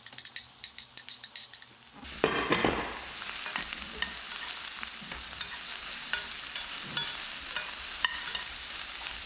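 Chopped onion frying in hot oil in a non-stick pan, stirred with a wooden spoon. Light crackling at first, then about one and a half seconds in more onion goes into the pan and the sizzle jumps suddenly louder, settling into a steady frying hiss with scattered pops and spoon scrapes.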